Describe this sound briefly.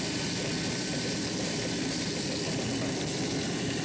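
Wet/dry shop vacuum running steadily with a loud rushing hiss, its hose sucking nesting debris out of the bottom of an AC condenser unit; the hiss shifts slightly now and then as the nozzle moves through the debris.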